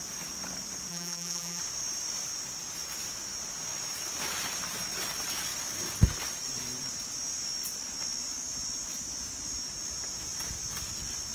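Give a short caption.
Steady, high-pitched insect chorus of forest crickets or cicadas.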